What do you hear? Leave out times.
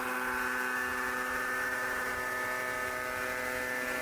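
Raptor RC helicopter's nitro engine running at a steady high pitch, its speed held by a governor.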